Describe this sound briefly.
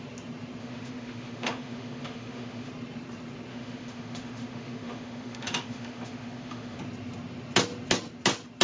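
Hammer blows on a socket reducer used as a drift, driving a stuck handlebar bushing out of a 1968 Triumph T120R top triple clamp. There are a couple of single strikes.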